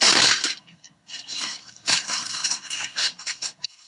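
Clear plastic ziploc bag crinkling as it is opened and handled: a loud crinkle near the start, then softer, irregular crackling.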